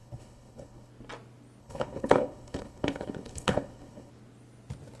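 Small plastic Gormiti toy figures being handled and rummaged in a box and set down on a wooden table: a scatter of light clicks and knocks, the loudest a little over two seconds in.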